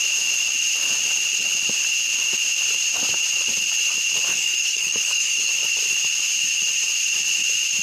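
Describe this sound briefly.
A steady, high-pitched, unbroken insect drone from the rainforest, holding one pitch throughout.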